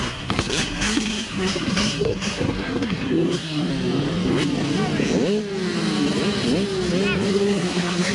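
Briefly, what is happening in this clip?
Off-road motocross bike engines revving hard at a race start, the onboard bike's engine loudest, its pitch climbing and dropping again and again with throttle and gear changes, other bikes running close by.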